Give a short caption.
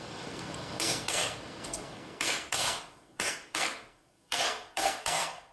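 Hand hammer striking sheet metal clamped in a bench vise, shaping a fender patch panel.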